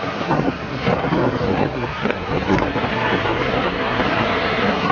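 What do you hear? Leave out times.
Jet airliner's engines, a loud, steady rumble with a faint whine that slowly falls in pitch as the aircraft passes.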